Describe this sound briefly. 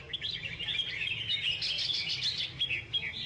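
Two caged red-whiskered bulbuls singing against each other in competition, a dense, unbroken run of rapid, high chirping phrases.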